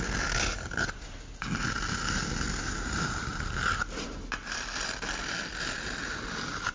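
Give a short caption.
Long fingernails scratching and scraping an empty cardboard toilet-paper tube held close to the microphone.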